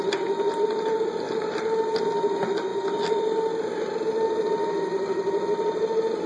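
Steady hum from the delta 3D printer, its pitch wavering slightly, with a few faint light clicks of a printed plastic part being handled and unscrewed.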